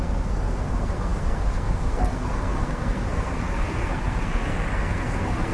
Серпуховская Застава, Москва, Россия - Sitting at a tram station
Sitting at a tram station and waiting for the tram home. Church bells can be heard as well as cars passing by and some iron screach. Finally my tram comes.